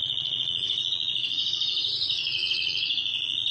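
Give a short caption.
Bahorok-strain white-rumped shama (murai batu) singing loudly.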